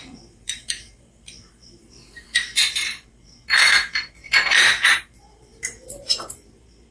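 Kitchen utensils clinking and scraping as ingredients go into a mixer-grinder jar. A few light clicks, then three louder scraping clatters in the middle, the last the loudest, then a few light clicks.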